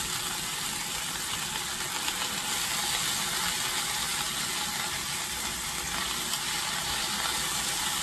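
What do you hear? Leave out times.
Steaks sizzling as they sear in hot oil in a Le Creuset enameled cast-iron skillet, a steady frying hiss.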